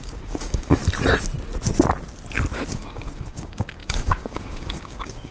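A man eating soft pastry with his fingers: wet chewing and lip-smacking with short mouth noises, and a sharp smack about one and a half seconds in.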